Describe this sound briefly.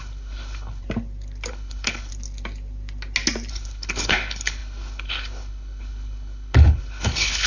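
Kitchen food-preparation sounds.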